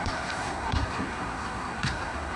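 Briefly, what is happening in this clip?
Soccer ball being kicked back and forth and juggled: a scattered, irregular run of short thuds as the ball meets foot and chest.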